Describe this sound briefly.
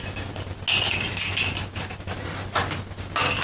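Small metal parts of swing-top bottle caps (wire bails and collars) clinking and rattling as they are handled and fitted onto a glass wine bottle, in irregular clicks and jingles with short pauses between.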